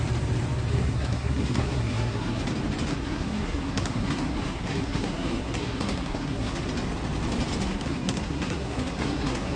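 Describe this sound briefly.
Passenger train crossing a rail bridge.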